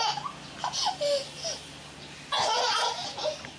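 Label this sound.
child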